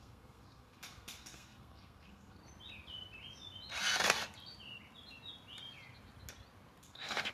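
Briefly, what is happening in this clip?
Cordless drill-driver running self-drilling wafer-head screws through welded wire mesh into a metal fence post.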